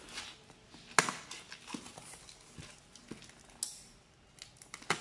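Utility knife cutting the packing tape and cardboard of a parcel, with scattered clicks and taps as the box is handled. There is a sharp click about half a second in, a brief slicing stroke past the middle, and a couple more clicks near the end.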